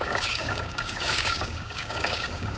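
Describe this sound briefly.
Choppy water splashing and slapping against a kayak's hull close to the microphone.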